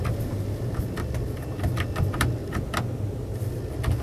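Buttons on a Mercedes-Benz Audio 15 radio head unit being pressed: a run of small, irregular plastic clicks over a faint steady low hum.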